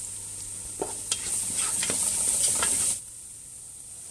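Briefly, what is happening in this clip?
Onions and tomato paste sizzling in hot oil in a nonstick pot, with the scrape and tap of a wooden spatula stirring the pan.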